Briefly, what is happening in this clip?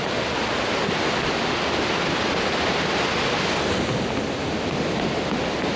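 Water pouring over a dam's spillway: a steady rushing wash of falling water.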